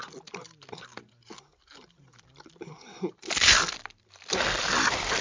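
A woman eating nachos noisily: crunching and chewing tortilla chips with wet mouth sounds. There is a loud burst of crunching about three and a half seconds in, then heavy continuous crunching as the chips are tipped into her mouth.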